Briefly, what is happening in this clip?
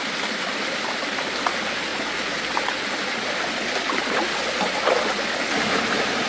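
Steady rushing of running water.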